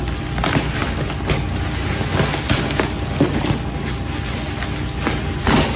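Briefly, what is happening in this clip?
Bubble wrap being handled and pulled off a box.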